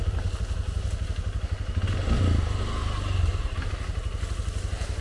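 Motorcycle engine running at low revs with a steady firing beat. The throttle is opened briefly about two and a half seconds in and again near three and a half seconds.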